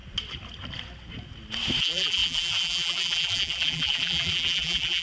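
Hose spraying water onto a fish-cleaning table, starting suddenly about one and a half seconds in and running steadily with splashing.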